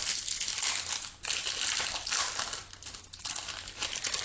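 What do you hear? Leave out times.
Clear plastic wrapper of a football trading-card pack crinkling and crackling as hands open it and pull the cards out, in a run of small irregular crackles.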